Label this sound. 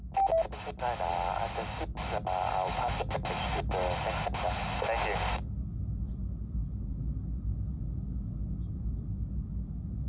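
radio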